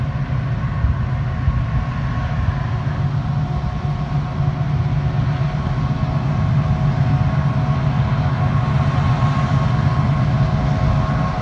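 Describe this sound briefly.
Diesel locomotives at the head of an approaching Union Pacific stack train: a steady low engine rumble with a few steady whining tones above it, growing gradually louder as the train nears.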